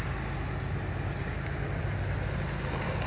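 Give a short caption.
A steady low rumble of a heavy engine or vehicle, even throughout, with no sharp knocks or horn.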